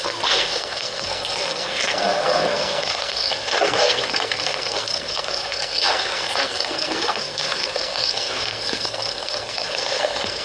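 African elephants drinking at a waterhole: irregular splashes and water being sucked up and squirted from trunks, with sharper splashes about three and a half and five and a half seconds in. A high, steady pulsing chirp repeats throughout.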